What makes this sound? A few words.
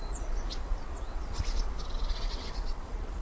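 wind and birds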